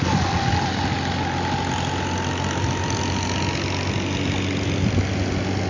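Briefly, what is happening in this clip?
Steady outdoor noise with the low hum of a motor vehicle's engine running.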